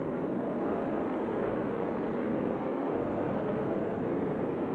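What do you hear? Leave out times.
A Tiger Moth biplane's engine running, together with the rush of wind through the open cockpit, as it lands and rolls out along the runway.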